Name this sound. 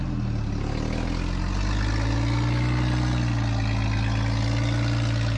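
car engine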